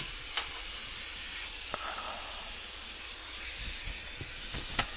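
Steady high-pitched hiss that comes on abruptly just after the start, with a few faint clicks.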